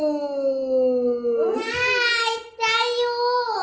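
A young girl's long, drawn-out wailing cry at the sourness of a lemon: one held cry slowly falling in pitch, then a second, louder one about two seconds in, broken once briefly.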